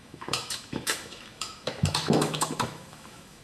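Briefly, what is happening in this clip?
A drink sipped through a straw from a glass.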